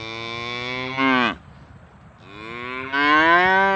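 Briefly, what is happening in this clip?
Cattle mooing.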